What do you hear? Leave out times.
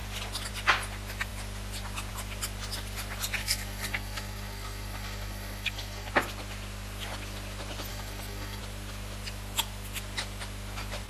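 Close-miked eating sounds: chewing, mouth smacks and small clicks of hands picking at food.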